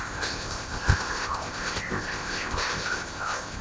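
Clear plastic bag crinkling and rustling as the wrapped mask inside it is handled, with a few faint clicks.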